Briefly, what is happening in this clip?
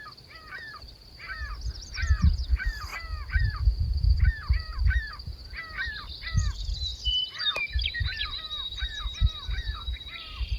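Several small birds chirping and singing in short repeated notes, over a thin steady high-pitched tone.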